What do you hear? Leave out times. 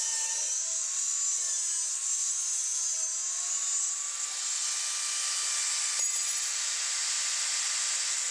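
Angle grinder with a thin cut-off disc cutting through a steel circular saw blade.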